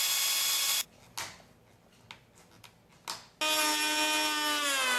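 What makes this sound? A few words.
power drill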